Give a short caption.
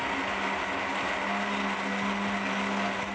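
Electric countertop blender running steadily with a steady motor hum, blending ice cubes, mint leaves, lemon juice and Sprite into a frothy drink.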